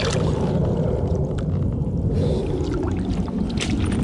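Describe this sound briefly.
Small waves lapping along a rocky lake shore under a steady low rumble.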